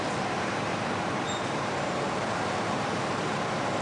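Steady hum of city road traffic, an even wash of noise with no single vehicle standing out.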